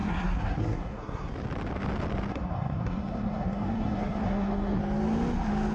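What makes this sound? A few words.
drift car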